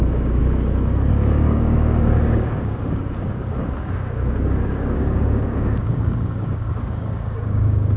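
Motorcycle engine running while the bike rides a short distance, easing off about two and a half seconds in and picking up again near the end.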